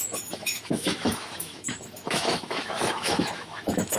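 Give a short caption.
English springer spaniel making short, irregular excited vocal sounds during rough play with a person, mixed with scuffling.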